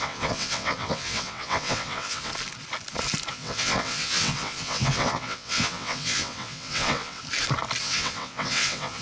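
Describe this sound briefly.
Footsteps crunching through dry leaf litter on a forest path, with hiking pole tips striking the ground, in a steady walking rhythm.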